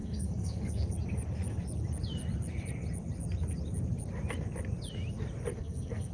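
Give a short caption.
Outdoor evening ambience at a pond: birds give short, scattered chirping calls over a steady high insect trill, with a faint steady low rumble underneath.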